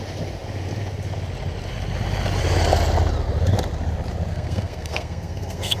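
Adventure motorcycle engines running with a low, steady rumble; one bike passes close by, loudest about two and a half to three and a half seconds in, with a few clicks of stones and gravel.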